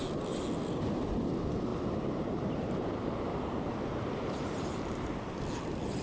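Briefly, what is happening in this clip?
Steady rushing of surf washing on the shore, with wind buffeting the microphone.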